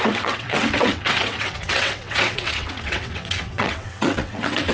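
Clear plastic accessory bags with cables inside crinkling and rustling in the hands, in irregular bursts.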